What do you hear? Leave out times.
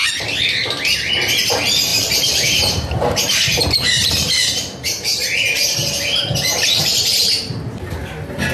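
Many caged small parrots chirping and squawking at once, a dense, overlapping chatter of short high calls with a few brief lulls.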